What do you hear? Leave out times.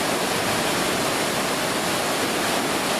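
Loud, steady rush of white water pouring over a river weir and churning down a concrete fish pass.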